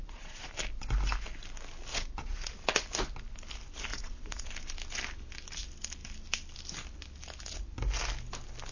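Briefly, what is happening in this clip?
Hands squishing and folding a clear slime packed with foam beads and crushed eyeshadow, making crinkly crackling and a steady run of small pops and clicks.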